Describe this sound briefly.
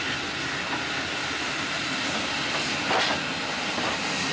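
Sri Lanka Railways Class B2b steam locomotive moving slowly through a rail yard.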